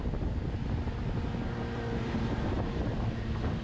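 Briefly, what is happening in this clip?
Motorboat running at speed: a steady engine hum under the rush of water along the hull, with heavy wind buffeting the microphone.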